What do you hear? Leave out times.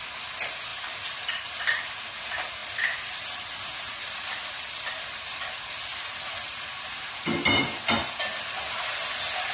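Chicken and onion sizzling in oil in a pot while being stirred with a wooden spoon.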